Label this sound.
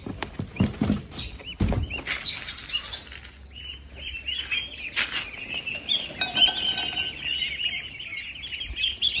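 duckling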